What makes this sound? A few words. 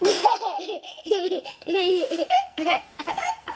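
child laughter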